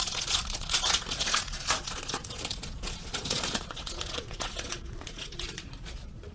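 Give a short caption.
Hands opening a trading-card box and tearing open the wrapper of the card pack inside.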